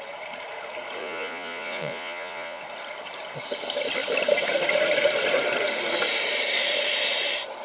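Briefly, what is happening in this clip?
Scuba diver's exhalation bubbles through the regulator, heard underwater.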